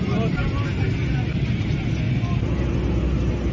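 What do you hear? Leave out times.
Airliner cabin noise in heavy turbulence: a loud, steady low rumble of engines and airflow through the fuselage.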